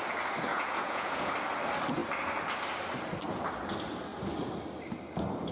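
Badminton rally in an indoor hall: a few sharp racket hits on the shuttlecock and players' shoes thudding on the court mat, over a steady background hiss.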